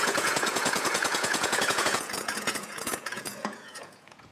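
Stand mixer running on high, its wire whisk whipping egg whites in a stainless steel bowl with a fast, rattling whir. The sound dies down after about two seconds, and there is one short loud noise near the end.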